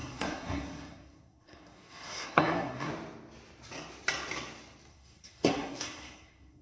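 Unboxing clatter: a cardboard box handled and hard grey plastic frame parts, caster wheels and bubble-wrapped steel tubes lifted and shifted inside it. It comes as a few sharp knocks, a second or two apart, with rustling between them.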